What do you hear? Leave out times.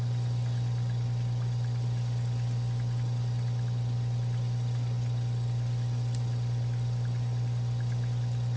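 Steady low electric hum of a small aquarium filter's motor.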